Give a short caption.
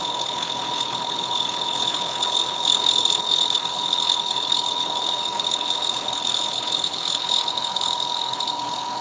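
CNC milling machine spindle running with a steady whine while a small end mill cuts the four-start thread of a worm gear, under the hiss of a coolant mist spray.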